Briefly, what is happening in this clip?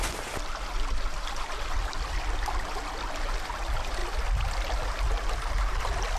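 Small stream flowing steadily.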